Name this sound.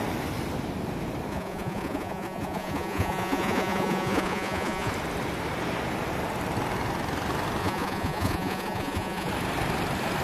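surf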